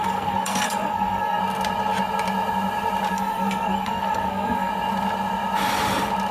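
Electric potter's wheel running with a steady motor whine. A metal trimming tool scrapes briefly against the leather-hard clay about half a second in, and there is a longer scrape near the end.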